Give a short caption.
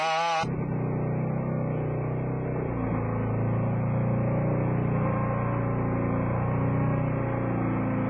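BigDog quadruped robot's small two-stroke engine, which drives its hydraulic pump, running with a loud buzzing whine whose pitch wavers up and down as the robot walks.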